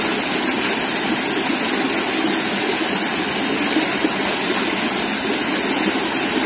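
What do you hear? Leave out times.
Small woodland stream running steadily, an even rushing of flowing water.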